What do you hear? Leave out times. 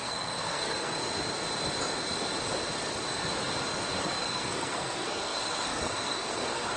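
Airbus A320's jet turbine running steadily while the aircraft stands at the gate: an even rushing noise with a thin, unchanging high whine.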